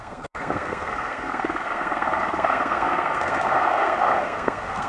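Westland Sea King Mk41 twin-turbine helicopter flying past, its rotor beating fast and evenly over a steady turbine whine. The sound cuts out for an instant about half a second in and comes back louder.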